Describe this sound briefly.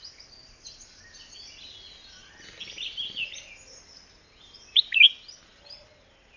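Small birds chirping and calling in short, scattered notes.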